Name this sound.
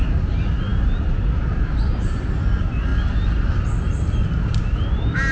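crow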